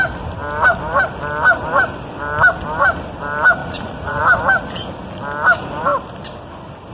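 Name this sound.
goose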